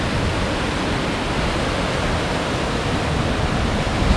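Steady rushing of a small creek waterfall pouring over boulders into a rock pool. A brief low thump comes about four seconds in.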